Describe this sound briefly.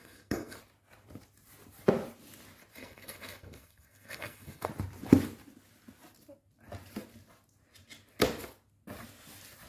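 A cardboard shipping box being opened by hand: scissors cutting along the packing tape, tape ripping, and cardboard flaps being pulled and torn open, in irregular rasping stretches with a few sharp clicks.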